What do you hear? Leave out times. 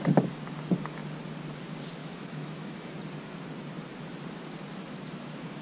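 Kayak paddle strokes with a few soft splashes and drips, over a steady high-pitched trill of insects.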